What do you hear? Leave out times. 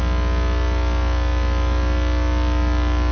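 Steady electrical hum with a dense stack of overtones, strongest at the low end, unchanging in level.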